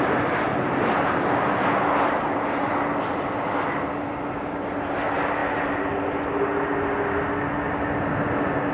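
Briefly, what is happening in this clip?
Airbus A330-300 airliner's jet engines during final approach and landing.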